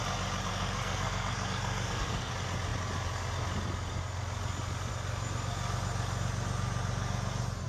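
Detroit Diesel Series 60 14-litre inline-six turbo diesel of a Freightliner Columbia semi tractor running as the truck pulls away and turns at low speed. The engine note shifts about two seconds in.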